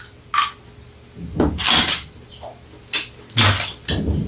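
Scattered clinks and knocks of chopsticks and skewers against a metal serving tray and bowl as grilled octopus is pulled off its skewers, the loudest knock about two seconds in.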